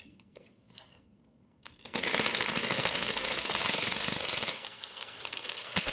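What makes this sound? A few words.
impact wrench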